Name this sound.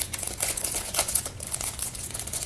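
plastic packet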